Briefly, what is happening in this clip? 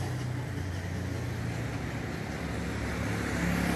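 Road traffic on a busy avenue: car engines humming and tyre noise swelling as vehicles pass.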